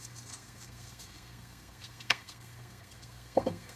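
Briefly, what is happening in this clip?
Small metal pressure-washer fittings clinking and knocking as they are picked up and handled on a wooden workbench.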